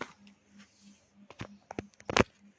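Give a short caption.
Wooden pencils clicking and knocking against one another and the tabletop as a handful is spread out.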